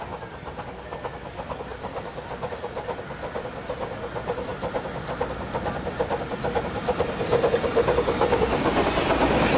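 Miniature park-railway steam locomotive chuffing rapidly as it hauls its passenger carriages along the track, growing louder as it approaches and passes.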